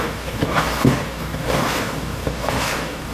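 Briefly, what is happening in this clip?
Spatula stirring and folding thick chocolate cake batter in a glass bowl.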